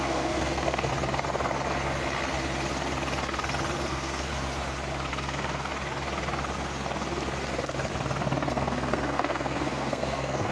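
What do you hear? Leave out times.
Police helicopter hovering low: a steady drone of rotor and engine.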